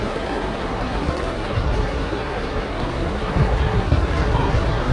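Wind buffeting the microphone with low, uneven rumbles over a steady wash of surf noise.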